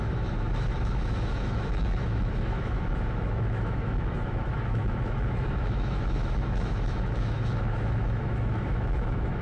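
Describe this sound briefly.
Steady drone of a heavy truck's diesel engine and tyre and road noise, heard inside the cab while cruising at highway speed.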